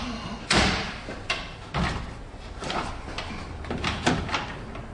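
Hard plastic knocks and clunks as a plastic active grille shutter assembly is pushed and worked into its mounting frame. The knocks are irregular, and the sharpest comes about a second in.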